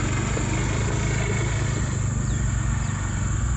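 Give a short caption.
Steady high-pitched insect chirring.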